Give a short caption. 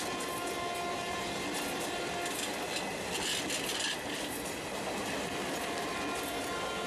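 Passenger coaches of an express train passing at speed, the wheels clattering over rail joints in a steady rush of rolling noise.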